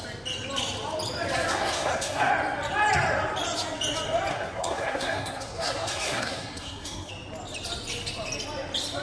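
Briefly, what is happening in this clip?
A basketball dribbling and bouncing on a hardwood gym floor during live play, with players' and spectators' voices mixed in, echoing in the gym.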